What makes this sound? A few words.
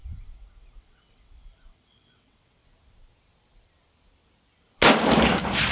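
rifle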